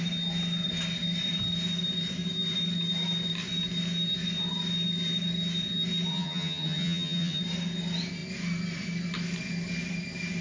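A steady low hum with a thin, high-pitched whine over it; about eight seconds in the whine drops to a lower tone.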